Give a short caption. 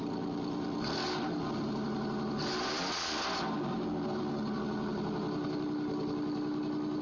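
Cold start of a 1993 Pontiac Firebird's 3.4-litre V6 through a Flowmaster exhaust, heard at the tailpipes.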